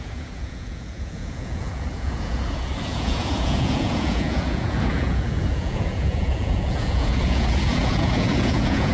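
Sea waves washing onto a pebble beach, with wind buffeting the microphone. The surf grows louder from about two and a half seconds in.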